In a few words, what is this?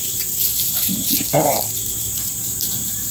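puppy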